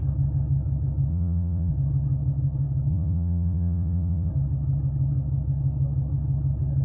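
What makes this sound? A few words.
machine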